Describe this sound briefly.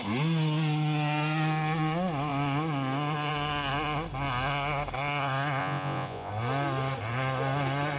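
Hill-climb motorcycle engine revving hard under throttle, its pitch rising and falling again and again.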